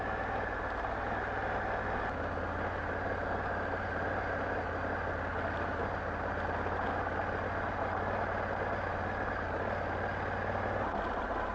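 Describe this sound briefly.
Honda Africa Twin motorcycle's parallel-twin engine running on the road, its low note stepping up or down a few times, under a steady rush of wind and road noise.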